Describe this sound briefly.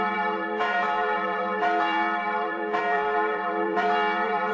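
Full peal of two electrically swung bronze church bells, heard close up inside the bell tower.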